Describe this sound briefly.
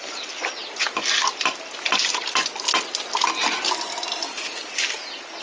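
Water poured from an aluminium jug into an aluminium cooking pot.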